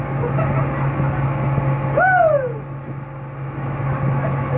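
Boat engine running steadily under way. About two seconds in, one loud call rises briefly and then falls in pitch.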